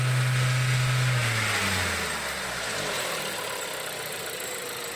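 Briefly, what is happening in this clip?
Volkswagen 1.2 TSI (CJZA) turbocharged four-cylinder petrol engine free-revving with no load.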